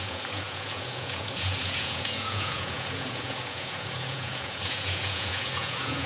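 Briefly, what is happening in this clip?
Sliced onions and chickpeas sizzling in hot oil in a kadai, a steady frying hiss.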